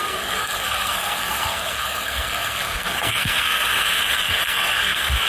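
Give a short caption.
Boiled water spinach (kalmi shak) sizzling in hot oil in a metal kadai.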